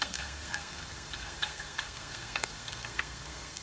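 Dry prawns frying in coconut oil in a pan, with a steady sizzling hiss and light scattered clicks and scrapes as a wooden spatula stirs them. A low steady hum runs underneath.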